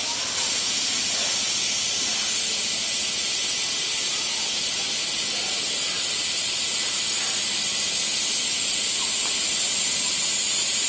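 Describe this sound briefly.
Steady, high-pitched hiss of a summer cicada chorus, continuous and unchanging.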